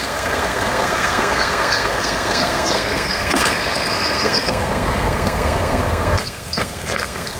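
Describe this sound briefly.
Shallow river running steadily, with small birds chirping.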